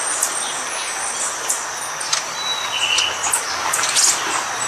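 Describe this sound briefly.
Wet cloud-forest ambience: a steady patter of rain and dripping water with many small ticks.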